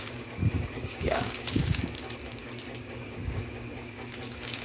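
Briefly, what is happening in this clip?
Plastic bubble wrap crinkling and rustling while a ring light's gooseneck arm and cables are handled, with scattered light clicks and taps. A steady low hum runs underneath.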